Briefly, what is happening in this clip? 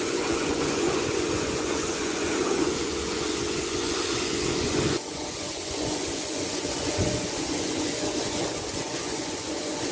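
Car wash pre-wash: a high-pressure washer running.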